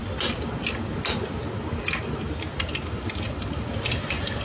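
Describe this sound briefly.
A spoon and chopsticks stirring and mashing a wet batter in a ceramic bowl: soft squishing with irregular light clinks of the utensils against the bowl.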